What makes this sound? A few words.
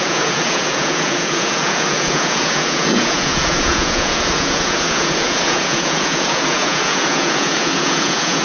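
hiss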